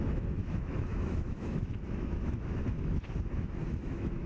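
Scooter on the move: wind noise on the rider's microphone over the steady drone of the scooter's engine and road noise.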